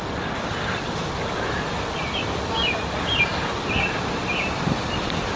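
A bird calling in a quick run of about six short, high chirps in the middle, over steady outdoor background noise.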